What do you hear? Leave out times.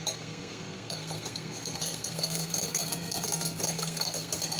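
Wire whisk beating egg mixture in a glass bowl, its wires rattling rapidly against the glass in three bouts of fast strokes with short pauses between.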